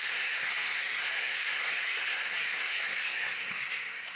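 Audience applause, steady, then dying away near the end.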